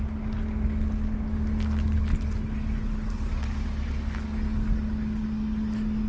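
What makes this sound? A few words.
engine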